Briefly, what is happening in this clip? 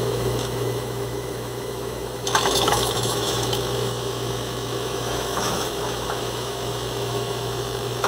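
Robot monkey head's servo motors whirring in a few short bursts as the head and eyes turn to track a person, over a faint steady electrical hum.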